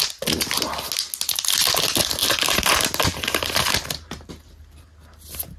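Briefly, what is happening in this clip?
Shiny foil trading-card pack torn open and crinkled by hand.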